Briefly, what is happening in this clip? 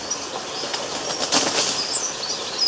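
Small garden songbirds giving repeated short, high chirps, with brief flurries of wingbeats as birds fly in and out at a seed feeder.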